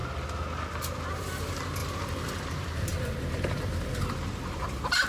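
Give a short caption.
Chickens clucking.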